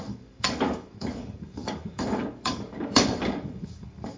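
Perforated metal skimmer scraping through dry rice bran against a metal kadai as the bran is stir-roasted, in quick, uneven strokes about twice a second.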